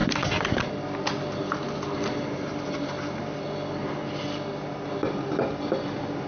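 Handling noise: a quick cluster of sharp clicks and knocks at the start, a couple of light ticks, then three clicks about a third of a second apart near the end, over a faint steady hum.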